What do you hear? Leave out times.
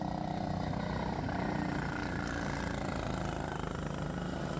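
Several racing lawn tractors' small engines running hard, overlapping, their pitch rising and falling as they accelerate and pass.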